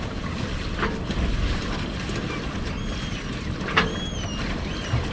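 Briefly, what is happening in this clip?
Sailing yacht under sail: steady wind buffeting the microphone and water rushing along the hull, with a few sharp knocks from the boat.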